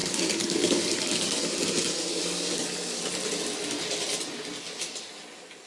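Model train, a German diesel multiple unit model, running past close by: its small electric motor whirring and its wheels clicking on the track, fading steadily as it runs away.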